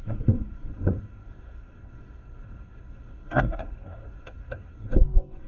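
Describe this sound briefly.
A vehicle's door being opened.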